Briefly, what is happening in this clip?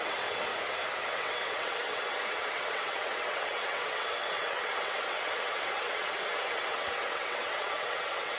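Hair dryer blowing steadily to dry a damp rubber slide sandal, a rushing air noise with a faint whine on top.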